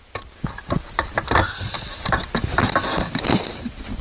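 Irregular clicks and knocks of handling as hands move parts and wires inside a trolling motor's plastic head housing. The loudest knock comes about three and a half seconds in.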